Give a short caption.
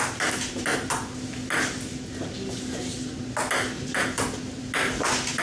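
Table tennis rally: a plastic ball clicking sharply off the paddles and the table.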